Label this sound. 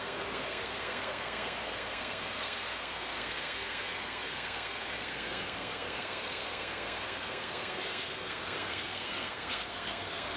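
jet engine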